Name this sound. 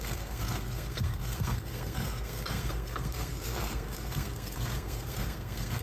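food mixing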